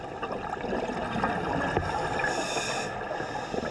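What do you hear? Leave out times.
Underwater sound of a scuba diver breathing through a regulator: a continuous gurgling rush of exhaled bubbles.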